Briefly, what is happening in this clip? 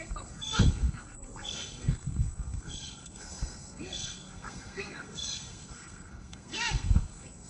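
A woman yelling on and off in the distance, her voice rising and falling, over a steady outdoor background.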